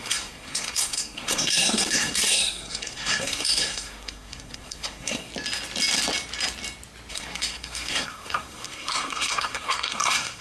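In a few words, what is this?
hammer and chain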